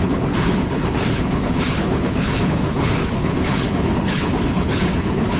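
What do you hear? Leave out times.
Steam-hauled rack-and-pinion train running along the track.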